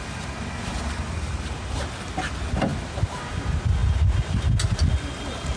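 Volkswagen Polo driver's seat belt being pulled across and buckled: the webbing draws out of the retractor, with a couple of sharp clicks about three and five seconds in as the latch plate goes into the buckle, over a low rumble.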